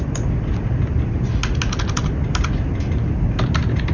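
Typing on a computer keyboard: irregular key clicks, a few near the start, a quick run in the middle and a couple near the end, over a low steady hum.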